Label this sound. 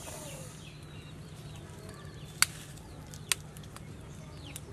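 egg cracking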